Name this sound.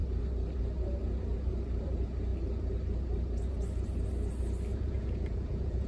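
rumble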